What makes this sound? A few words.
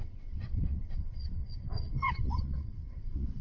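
wind, puppy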